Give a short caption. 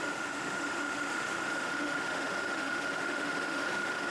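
Scattered light clicks and knocks as the work and cutter are handled.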